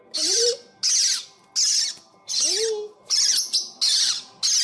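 Young parrotlets giving harsh, raspy begging calls while being spoon-fed, in a steady run of short bursts about once every three-quarters of a second.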